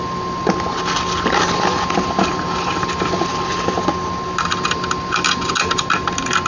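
Rapid clicking and rattling of a Technics SL-1301 turntable's tonearm-movement linkage, its small levers worked back and forth by hand, starting about four and a half seconds in after softer handling and rustling. The parts move freely and loosely.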